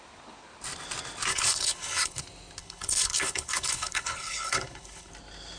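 Kitchen knife cutting a red onion on a chopping board: an irregular run of sharp clicks and crunches as the blade goes through the onion and taps the board, starting about half a second in.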